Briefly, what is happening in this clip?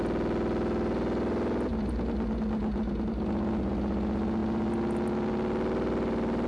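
Aprilia RSV4 Factory's V4 engine through an SC-Project CRT exhaust, loud and close.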